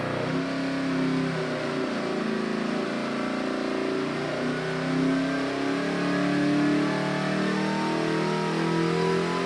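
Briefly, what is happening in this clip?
Supercharged 427-cubic-inch LS V8 with a Whipple 2.9 L supercharger, revving hard under load on an engine dyno during a wide-open-throttle sweep from about 2,800 to 5,800 rpm.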